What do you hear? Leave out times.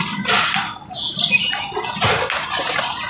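House crows pecking at food, their beaks giving a handful of sharp, scattered taps against a plastic bowl and concrete, over soft shuffling and rustling.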